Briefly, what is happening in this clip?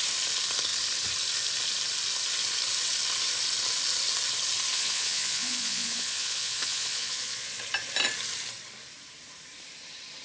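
Beef rouladen sizzling and spitting as they brown in hot oil in a pot, turned now and then with tongs.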